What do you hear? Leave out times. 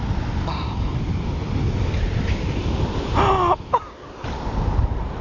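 Ocean surf breaking and washing up the sand, with wind buffeting the microphone.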